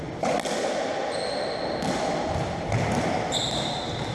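Racketball rally in a squash court: about five sharp cracks of the ball hitting racquets, walls and floor, ringing on in the hard-walled court, with low footstep thuds on the wooden floor. Two high shoe squeaks come about a second in and again near the end.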